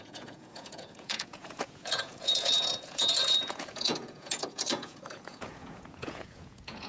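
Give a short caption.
Metal clicks and rattling as a trailer coupler latch and its safety chains are fastened to a pickup's hitch ball mount.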